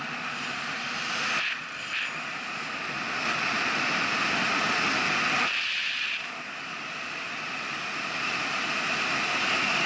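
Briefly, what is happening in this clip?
Wind rush and tyre noise of a mountain bike descending fast on asphalt, picked up by the rider's action camera.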